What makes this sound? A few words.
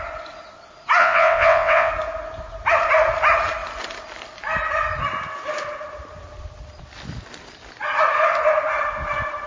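dog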